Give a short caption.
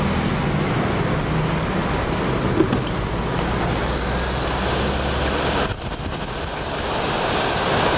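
Hot air rework gun blowing a steady rush of air.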